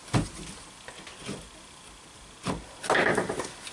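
Stator windings of a Delco CS-130 alternator being pried and pulled off the rear housing: a few light knocks and clicks, then a louder rattling clatter about three seconds in.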